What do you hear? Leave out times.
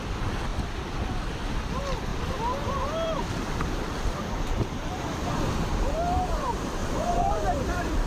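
Whitewater rapids rushing loudly around an inflatable raft, with wind buffeting the microphone.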